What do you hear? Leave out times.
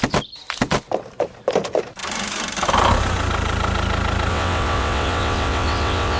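A few quick clicks.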